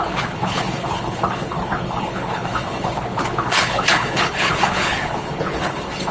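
Fresh perilla leaves being handled and pressed into a stack on a wooden cutting board, with soft rustling and two sharp taps on the board about three and a half seconds in.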